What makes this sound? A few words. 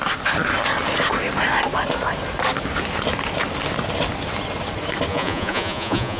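grass rustling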